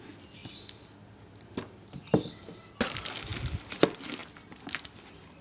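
Cardboard and paper packaging rustling and crackling as it is pulled apart and pushed aside by hand, with scattered light taps and a few sharper knocks.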